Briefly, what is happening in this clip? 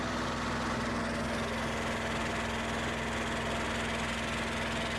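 BJR Falcon 40 articulated tractor's engine running steadily at an even speed, heard from the driver's seat.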